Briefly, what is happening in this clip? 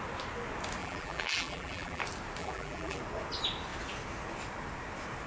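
Plastic spring clamps being squeezed open and snapped onto a glued stack of plywood layers.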